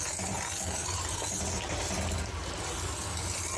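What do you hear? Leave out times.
Steel ladle stirring boiling milk in a steel pan, faint, over a steady low hum.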